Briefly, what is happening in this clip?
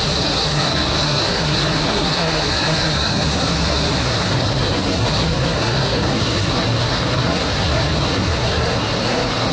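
Global Drone X183 quadcopter's motors and propellers heard from its own on-board camera: a loud, steady high whine whose pitch wavers slightly as the motor speed changes, over a low rumble of wind on the microphone.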